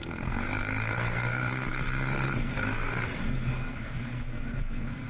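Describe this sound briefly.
KTM 525 XC quad's single-cylinder four-stroke engine pulling hard along a dirt track, revving up and dropping back again and again as the throttle is worked, with a few sharp knocks from the bumpy ground.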